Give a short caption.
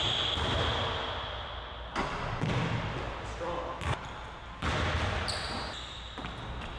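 Basketball bouncing and thudding on a hardwood court in a large empty gym, each hit echoing. The hits are irregular.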